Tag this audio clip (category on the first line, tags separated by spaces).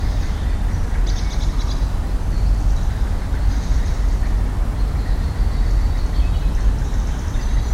Soundscapes > Nature
field-recording weather-data phenological-recording data-to-sound natural-soundscape raspberry-pi modified-soundscape alice-holt-forest soundscape Dendrophone nature artistic-intervention sound-installation